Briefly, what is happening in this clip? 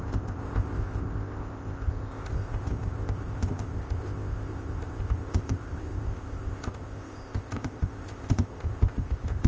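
Typing on a computer keyboard: irregular runs of key clicks, over a steady low hum.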